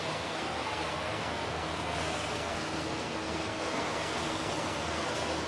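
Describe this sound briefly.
A boat's engine running steadily at trolling speed, with a low hum under the rush of water and wind. A few brief knocks stand out over it.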